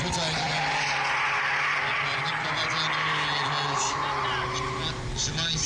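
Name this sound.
bicycle tyres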